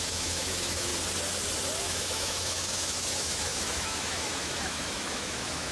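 A steady, even hiss with faint voices underneath.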